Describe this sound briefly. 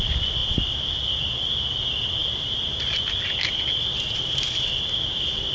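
A steady, high-pitched chorus of evening insects trilling without a break.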